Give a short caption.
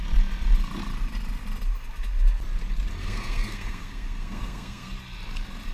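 An off-road motorcycle engine runs while riding a rough dirt trail, its pitch rising and falling with the throttle under a heavy low rumble of buffeting on a helmet-mounted camera.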